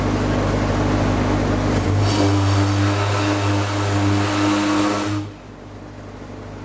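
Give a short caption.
SS Shieldhall's siren being tested.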